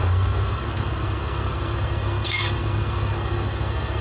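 Diesel engine of road-repair machinery running steadily with a deep rumble, with one brief hiss about two and a half seconds in.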